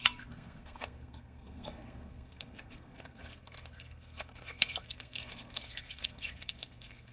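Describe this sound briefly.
Masking tape being peeled and unwound off a freshly painted micrometer frame: faint crinkling and tearing with scattered small clicks of handling.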